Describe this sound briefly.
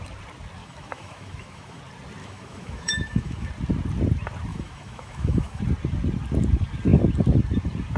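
Wind buffeting the microphone.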